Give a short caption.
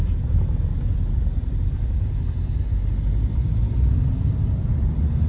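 A car being driven: a steady low rumble of engine and road noise.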